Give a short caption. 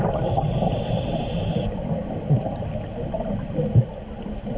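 A scuba diver breathing through a regulator, heard underwater.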